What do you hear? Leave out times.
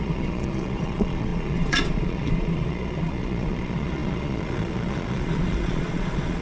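Steady fan-like hum of bench equipment while flux is soldered.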